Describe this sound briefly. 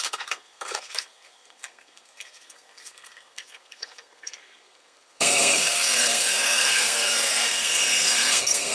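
A few light clicks and knocks of metal and wooden parts being handled on a wooden jig.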